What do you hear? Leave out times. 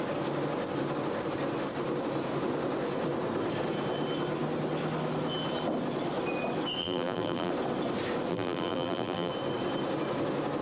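Fishing trawler's engine and deck machinery running steadily while the net is hauled in, a continuous rumble with short high squeaks now and then.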